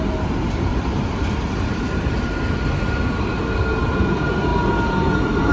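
Steel-wheeled light-rail tram pulling into a platform, growing louder as it comes alongside, with a thin steady high-pitched whine over its rumble.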